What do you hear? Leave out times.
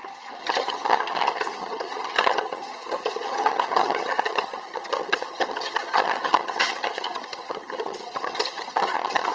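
Wooden foot-treadle handloom clattering: a dense, irregular run of sharp wooden knocks and clacks as the treadles are worked.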